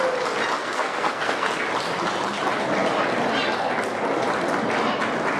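Audience applauding: many hands clapping in a dense, steady patter that eases off at the end.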